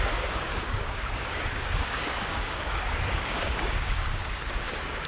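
Small lake waves lapping and washing against a rocky shoreline, a steady watery hiss, with wind rumbling on the microphone.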